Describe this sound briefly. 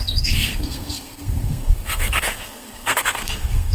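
Pencil scratching on paper on a clipboard, in short strokes.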